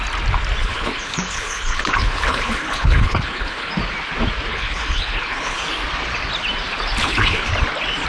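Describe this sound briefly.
Birds singing in short repeated phrases over a steady rush of flowing river water, with a few low thumps scattered through.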